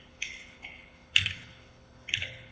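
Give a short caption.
Computer mouse clicking: about eight faint, sharp clicks at irregular intervals.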